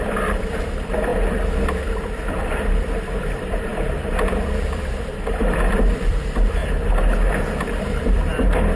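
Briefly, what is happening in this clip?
Motor launch under way, its engine giving a steady low drone, with water splashing irregularly against the inflatable hull and wind on the microphone.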